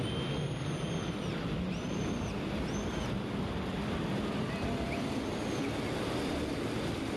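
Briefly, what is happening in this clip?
Inflatable snow tubes sliding down a plastic-tile rainbow slide: a loud, steady rushing rumble with wind buffeting the microphone.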